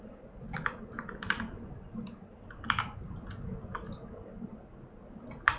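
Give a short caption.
Computer keyboard keys and mouse buttons clicking faintly in irregular bursts, the sound of hotkeys and clicks while working in 3D modelling software.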